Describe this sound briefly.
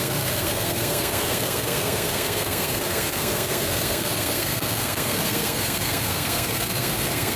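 Fish pieces sizzling steadily in shallow oil on a large flat tawa griddle.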